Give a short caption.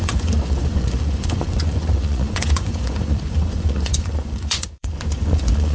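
Wood fire crackling, with irregular sharp pops and snaps over a low, steady rumble.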